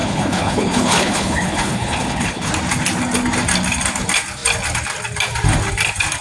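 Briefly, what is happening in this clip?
Shopping cart rolling across a hard store floor: a steady rattle and rumble.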